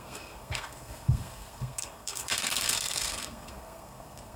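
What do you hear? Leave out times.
Small plastic K'nex rods and connectors clicking and rattling faintly as they are handled and snapped together.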